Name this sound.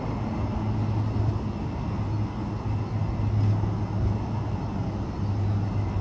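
road traffic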